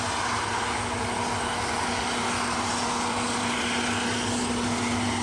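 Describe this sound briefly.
Twin turboprop engines of a small commuter plane running steadily on the ground, a constant propeller drone with a hum.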